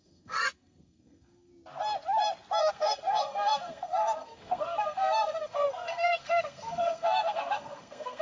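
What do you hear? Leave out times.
Ducks quacking: a rapid run of calls.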